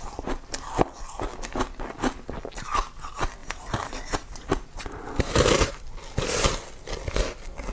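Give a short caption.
Foam ice being bitten and chewed: a steady run of crisp crunching and crackling bites, with louder clusters of crunches now and then.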